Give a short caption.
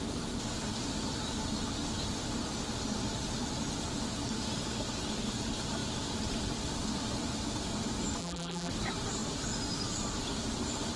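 Steady high-pitched insect drone in a garden.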